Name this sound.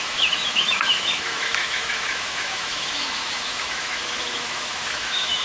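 songbird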